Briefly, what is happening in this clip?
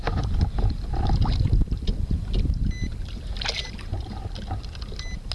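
Wind buffeting the microphone over water sloshing against a kayak's hull, with a few sharp knocks and splashes.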